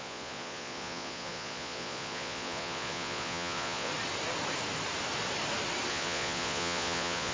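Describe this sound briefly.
Turbojet engine of a jet funny car: a quick run of about five pulses.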